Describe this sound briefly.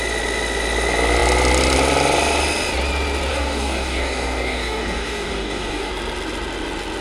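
Triumph Tiger 800 XC's three-cylinder engine running as the bike rides a dirt track.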